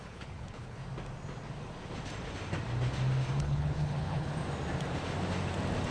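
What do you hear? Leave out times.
New York City Subway train approaching, its low rumble and motor hum growing steadily louder, with sharp wheel clicks as it runs through the track switches.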